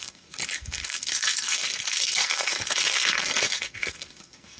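A Panini Adrenalyn XL FIFA 365 booster pack's wrapper crinkling and tearing in the hands as it is opened: a dense crackle of many small clicks, starting just under half a second in and lasting about three seconds.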